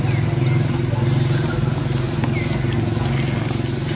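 A steady low engine hum, like a motor vehicle idling, with a few faint high chirps over it.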